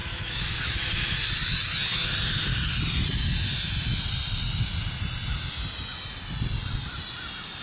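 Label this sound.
quadcopter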